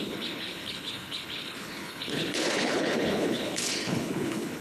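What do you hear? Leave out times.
Cricket net practice: a series of sudden knocks and thuds from the ball.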